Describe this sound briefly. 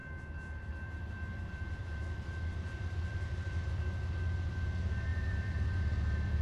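Freight train approaching behind BNSF GE ES44DC locomotive 7789: a low diesel rumble builds steadily.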